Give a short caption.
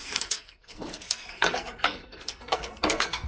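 Retractable steel tape measure being pulled out and handled against a wooden wall, giving a run of irregular small clicks and rattles.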